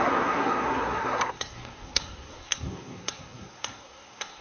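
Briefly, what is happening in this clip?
A car passes on the road, its tyre and engine noise swelling to a peak and fading.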